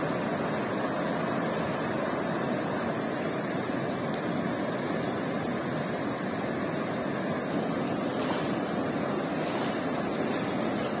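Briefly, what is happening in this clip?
Steady rushing of a swollen river pouring over a weir.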